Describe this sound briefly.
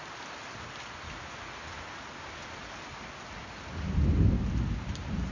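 Steady rain falling on foliage, with fine pattering drops.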